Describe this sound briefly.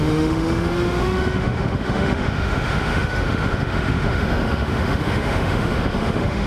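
Motorcycle engine heard from on board while riding, its note easing off and climbing again through the bends.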